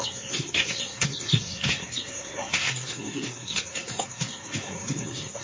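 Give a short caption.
Irregular sharp taps and clicks of a knife chopping shallots on a wooden block while vegetables are cut by hand, with small birds chirping.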